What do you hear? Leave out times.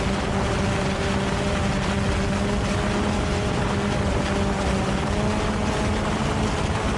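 Multirotor drone's motors and propellers whining steadily in flight, heard close from directly beneath it, over a rushing of air.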